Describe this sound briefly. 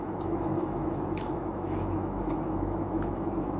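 Eating by hand: faint chewing and soft mouth noises with scattered small clicks as fingers pick food from a plastic container, over a steady low hum.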